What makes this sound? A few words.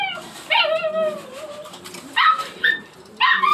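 animal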